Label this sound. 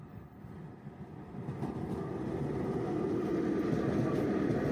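freight train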